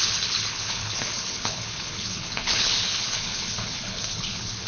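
Prawns sizzling in hot oil in a kadai: a loud burst of sizzle as they go in at the start, swelling again near three seconds in, with scattered crackles and spits from the frying prawns.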